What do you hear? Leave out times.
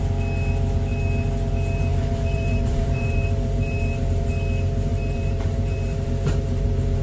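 Excavator's diesel engine running with a steady whine from its hydraulics.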